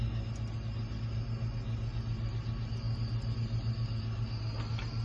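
A steady low background hum, unchanging in pitch and level.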